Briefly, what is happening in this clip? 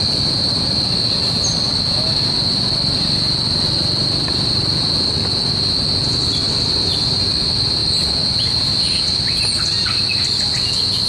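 Insects droning steadily at one high pitch, with a fainter higher tone above it, over a low rumble and a few faint clicks.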